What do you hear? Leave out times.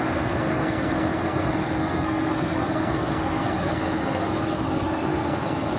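Gleaner combine harvester running steadily under load while cutting and threshing soybeans: a dense, even machine drone with a steady hum.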